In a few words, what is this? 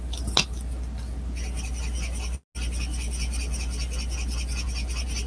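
marker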